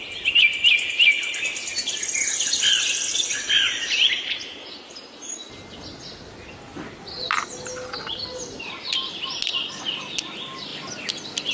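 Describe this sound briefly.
Birds chirping and singing.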